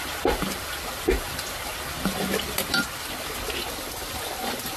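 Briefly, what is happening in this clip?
Water trickling steadily.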